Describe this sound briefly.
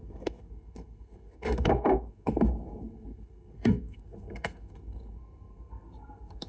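Plastic skincare bottles and tubes being picked up and set down on a shelf: scattered clicks, taps and knocks.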